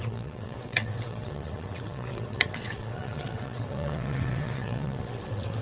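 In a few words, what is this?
rooster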